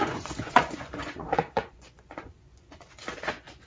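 Paper rustling and handling as a hardcover cookbook is opened and its pages are turned: a quick run of short rustles and taps, then a few fainter ones.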